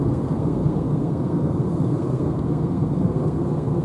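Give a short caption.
Steady road and tyre rumble with wind noise inside the cabin of a Renault Zoe electric car cruising at about 75 km/h; there is no engine sound.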